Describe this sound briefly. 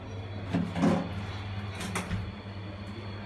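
Hatari exhaust fan running with a steady hum, unable to draw air out against the suction of the restaurant's ventilation system. A handful of short knocks sound over it.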